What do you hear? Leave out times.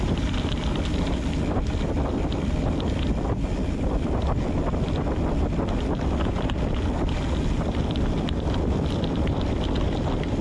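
Loud, steady wind noise buffeting the microphone of a camera on a moving gravel bike, with many small crackles and clicks running through it.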